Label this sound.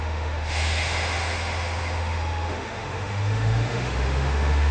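train engine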